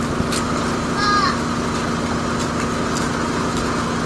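Steady drone of parked diesel trucks idling, with an even low hum and rumble. A short high call cuts through about a second in.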